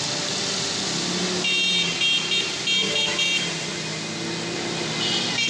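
Traffic moving through a flooded street: a steady wash of engine and water noise, with a high-pitched vehicle horn tooting in a run of short quick beeps about one and a half seconds in and again near the end.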